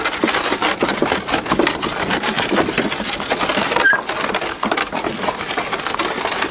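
Continuous rapid, irregular clattering: many small wooden-sounding knocks and rattles.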